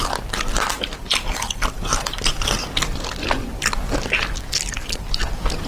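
Close-miked chewing and crunching as a person eats bony pieces of spicy meat, with many sharp, irregular little crackles and clicks from the mouth and food.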